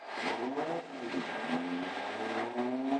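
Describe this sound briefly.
Turbocharged Toyota Supra inline-six under full throttle on a chassis dyno, its note climbing in pitch and dropping back several times as it shifts up through the gears.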